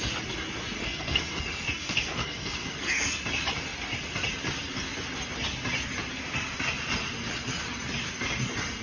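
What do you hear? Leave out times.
Freight train's gondola wagons rolling past, wheels clattering over the rail joints with a steady rumble and a couple of sharp clanks.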